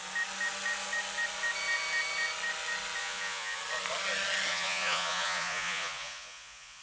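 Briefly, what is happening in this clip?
Small quadcopter drone's propellers whining as it hovers and manoeuvres low, the pitch shifting up and down several times.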